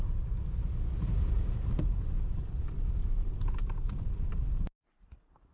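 A pickup truck driving over a rutted, muddy dirt track, heard from inside the cab: a loud, steady low rumble of engine and road noise with a few sharp ticks. The sound cuts off suddenly about four and a half seconds in, leaving only a faint low hum.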